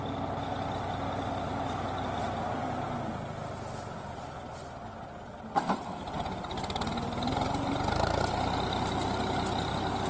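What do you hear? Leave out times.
A Deutz D5006 tractor's air-cooled three-cylinder diesel runs steadily under load, driving a straw round baler through a harvested rice field.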